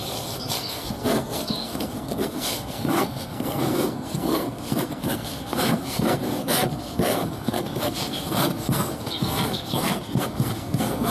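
A fingertip scratching letters through frost on a car window: a run of short, scratchy rubbing strokes. Two sharp knocks near the end are the loudest sounds.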